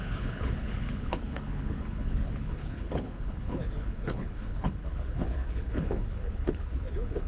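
Footsteps on a wooden deck, a scatter of irregular clicks over a steady low rumble, with snatches of voices.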